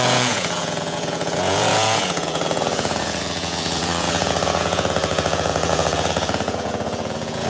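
Echo two-stroke gas hedge trimmer revving up in bursts while cutting and dropping back to a pulsing idle in between: revved at the start, briefly around one and a half seconds in, and again near the end.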